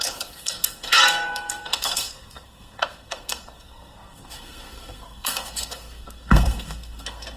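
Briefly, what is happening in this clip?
Spanners clicking and clinking on metal nuts and bolts as the rear wheel adjusters of a motorcycle are loosened, in irregular knocks and ticks.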